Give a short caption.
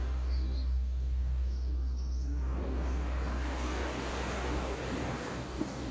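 Small waves washing onto a sandy beach, the surf swelling and ebbing several times over a steady low rumble.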